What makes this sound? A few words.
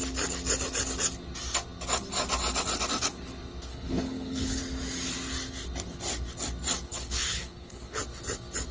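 pencil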